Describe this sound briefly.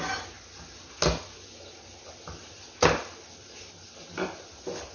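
Cleaver chopping garlic cloves on a wooden cutting board.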